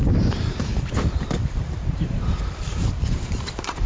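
Wind rumbling on the microphone, loudest in the first half-second, with a few short, sharp knocks: one at about a second in, one soon after, and one near the end.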